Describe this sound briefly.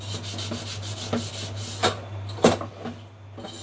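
A scouring pad scrubbing the inside of a stainless steel saucepan.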